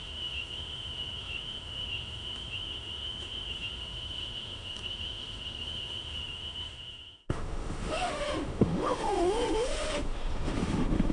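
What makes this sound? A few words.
night chorus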